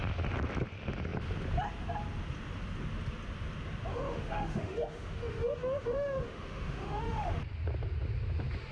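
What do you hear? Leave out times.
Water and air rushing over a GoPro sliding down an enclosed tube water slide, a loud steady rumble of water and wind on the microphone.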